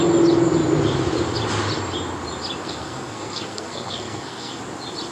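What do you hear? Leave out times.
Small birds chirping in quick, repeated short notes throughout, over a thin steady high-pitched buzz.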